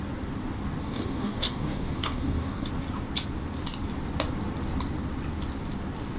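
A man chewing and biting chicken curry off the bone close to the microphone: irregular sharp wet mouth clicks, about one or two a second, over a steady low background noise.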